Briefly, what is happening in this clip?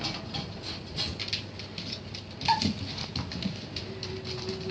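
Cairn terrier puppies' claws clicking and pattering on a tile floor as they scamper about.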